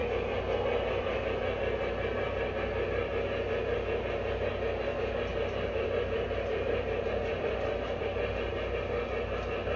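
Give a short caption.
Onboard sound system of a Lionel Vision Line Challenger O scale locomotive, giving a steady, unbroken mechanical running rumble with a constant hum.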